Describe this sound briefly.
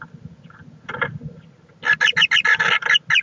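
Great tit giving rapid chattering calls close to the microphone inside the nest box.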